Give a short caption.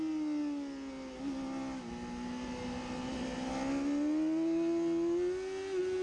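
A 2017 Yamaha YZF-R6's 599 cc inline-four engine at racing revs, heard from on board. Its pitch climbs under acceleration, drops abruptly at each upshift, and sags briefly as the bike slows for corners.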